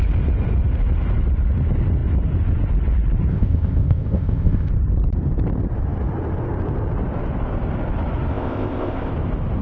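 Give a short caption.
Jet engines of a low-flying military formation, a large four-engine jet with fighter jets, rumbling overhead, with high engine whines that fall in pitch as the aircraft pass.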